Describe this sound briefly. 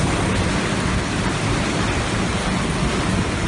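Sea surf washing and breaking against the rocks of a stone jetty.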